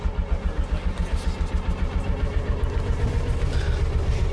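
Kawasaki Mule utility vehicle's engine idling with an even, pulsing beat, just got running again.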